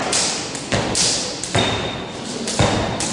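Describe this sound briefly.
Skipping rope smacking a hard sports-hall floor together with sneakers landing.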